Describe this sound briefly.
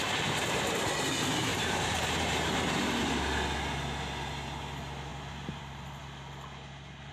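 Express train's passenger coaches rushing past at full speed, wheels clattering over the rail joints.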